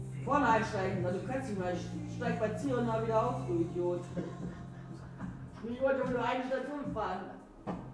zur nordstadt, schützenstr. 100, 42281 wuppertal
Wuppertal, Germany, 17 February 2011